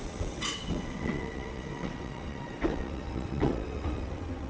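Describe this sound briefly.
Regional passenger train rolling slowly past a station platform: wheels clicking over rail joints and points, with repeated high squeals from the wheels.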